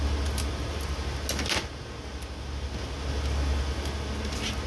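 Hands handling a small paper piece and a craft tool on a cutting mat: a few light clicks, and one sharper tap a little under two seconds in, over a steady low hum.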